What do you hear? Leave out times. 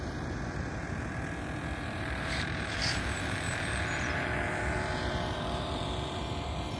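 Radio-controlled air boat's electric motor and toroidal propeller whining, its pitch rising and falling as the throttle changes, over a steady outdoor background hiss.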